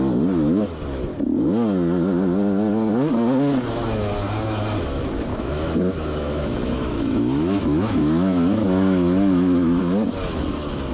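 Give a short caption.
Enduro dirt bike engine heard close up from on the bike, revving up and down over and over as the throttle is blipped and rolled on and off.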